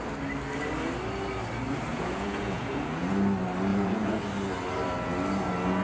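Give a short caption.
Stand-up jet ski engine revving up and down over and over as the rider throws it through tight freestyle turns.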